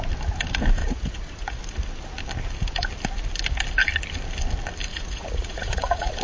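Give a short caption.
Muffled underwater sound picked up through an action camera's waterproof housing: a steady low water rush with scattered crackling clicks.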